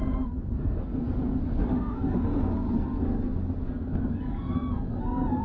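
Mack Rides giant looping steel roller coaster train rumbling down the drop and into its vertical loop, with wind buffeting the microphone. Riders' screams and shouts rise and fall over it a few times, loudest about four and a half seconds in.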